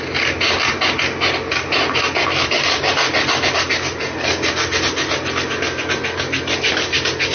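Scissors cutting paper in quick small snips, as around the outline of a sheet, faint, with most of the cuts in the first half.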